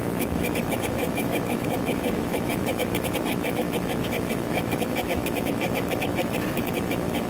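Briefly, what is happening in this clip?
Small hand files scraping across the ends of stainless steel frets, in quick short strokes one after another, as the fret ends are shaped and rounded.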